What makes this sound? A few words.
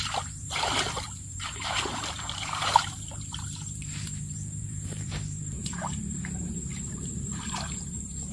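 water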